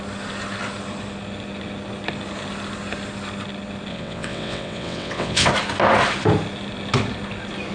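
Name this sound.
ruler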